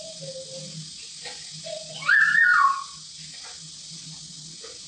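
A loud whistle-like call a little over one and a half seconds in, rising and then falling in pitch, after a few fainter short whistled notes.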